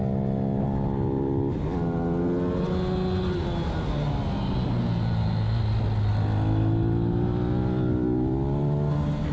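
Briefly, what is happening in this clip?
Pit bike's single-cylinder four-stroke engine heard close up from the bike at racing speed, its revs climbing in steps through gear changes and dropping several times for corners, over a steady rush of wind.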